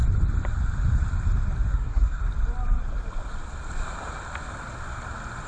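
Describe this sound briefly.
Strong wind buffeting the microphone, a heavy uneven rumble over a steady hiss of wind and water.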